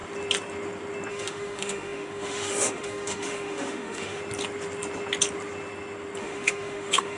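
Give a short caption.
Eating fish curry and rice by hand: wet squishing and small clicks as fingers mix the rice and curry and tear at a fried fish, with chewing. A steady hum runs underneath.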